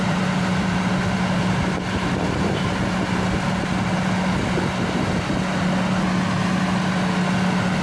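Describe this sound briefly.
Fire engine idling with a steady low hum.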